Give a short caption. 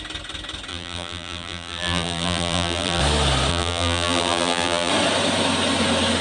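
Hino Dutro truck's diesel engine idling with an even chugging pulse.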